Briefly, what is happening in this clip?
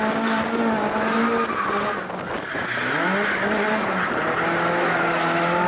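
Eunos Roadster NA6CE's bored-out four-cylinder engine with individual throttle bodies, breathing through a 60 mm Car's C'z plus one muffler, revving hard under full throttle while drifting, heard from the open cockpit. Its pitch climbs, drops back and climbs again several times.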